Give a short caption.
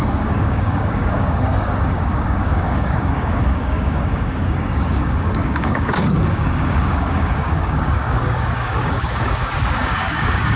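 Steady low rumble of a running vehicle engine.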